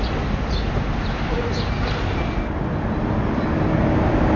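Small birds chirping over a steady outdoor rumble, then, after an abrupt change just past halfway, the diesel engine of a TGM4 diesel-hydraulic shunting locomotive running with a low steady drone that grows louder toward the end.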